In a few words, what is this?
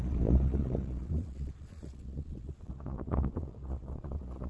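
wind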